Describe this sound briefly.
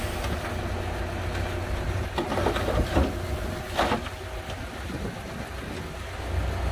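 Diesel engine of heavy earthmoving machinery running steadily under a low rumble.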